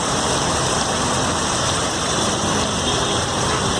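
Oil and tomato-chilli masala sizzling steadily on a large flat street-food griddle, a continuous even frying hiss.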